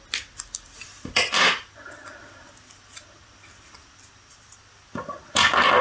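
Small scissors cutting folded 1 mm foamiran (thin craft foam): a few light clicks, then a sharp snip about one and a half seconds in. A second, longer burst of snipping and handling noise comes near the end.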